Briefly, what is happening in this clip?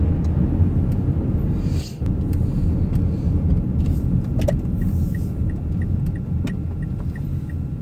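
Steady low road and engine rumble inside a moving car's cabin.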